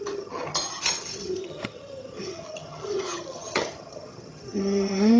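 Steel ladle clinking and scraping against a metal pot as cooked chicken biryani is stirred and scooped, with a few sharp clinks. Near the end a person's voice, held for about a second, is the loudest sound.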